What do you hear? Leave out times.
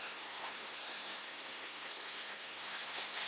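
A chorus of insects shrilling steadily and high-pitched, with no break or change.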